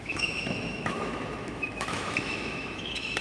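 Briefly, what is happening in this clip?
Badminton rally.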